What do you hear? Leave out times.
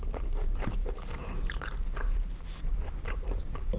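Close-miked chewing of spaghetti with sausage and tomato sauce: soft wet mouth clicks and squelches throughout.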